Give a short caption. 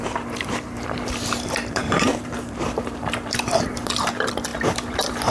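Several people eating Korean side dishes: chewing and crunching, with scattered sharp clicks of chopsticks and spoons against bowls and plates.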